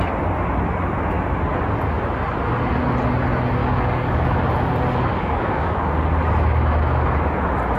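Steady outdoor hum of road traffic, with a vehicle's low engine drone swelling about six seconds in and easing off again.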